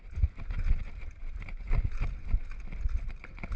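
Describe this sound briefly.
Downhill mountain bike ridden fast down a rough dirt trail: tyres rumbling over the ground with many irregular hard knocks as the bike hits bumps and roots, and a steady high buzz running underneath.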